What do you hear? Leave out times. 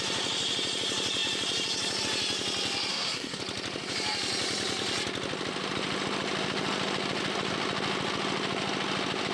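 Belt-driven table circular saw (serkel) running and ripping teak logs: a rapid steady pulsing drive under a harsh rasp of the blade cutting.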